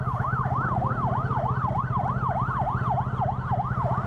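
Emergency vehicle siren in a fast yelp, its pitch rising and falling about four times a second, with a steady low engine hum underneath.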